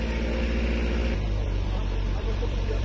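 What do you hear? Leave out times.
Auto-rickshaw engine running steadily, heard from inside the cab.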